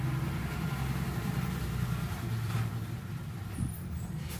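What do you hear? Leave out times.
Steady low background rumble and hum.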